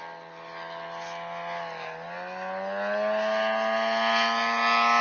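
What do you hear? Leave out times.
Gasoline DLE-222 engine of a 44% Yak 54 giant-scale RC aerobatic plane running in flight.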